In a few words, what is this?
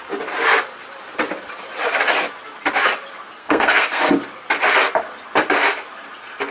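snow shovel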